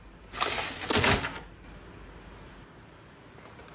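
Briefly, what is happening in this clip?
Plastic clicks and rattles of an HP 507A toner cartridge being slid out of its slot in a colour laser printer.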